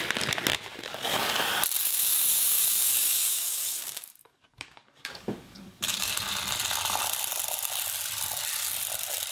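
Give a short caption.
A sequence of kitchen sounds: a plastic bag of dried adzuki beans crinkling as it is handled.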